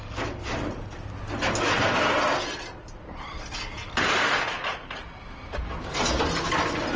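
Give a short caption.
Scrap being thrown onto a pile.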